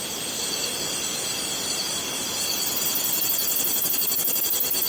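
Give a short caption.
Night chorus of crickets, a steady high chirring with a fast pulsing texture.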